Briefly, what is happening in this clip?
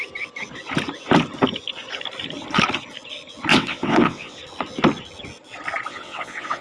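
Freshly caught catfish and other river fish being handled and flopping in a plastic tub.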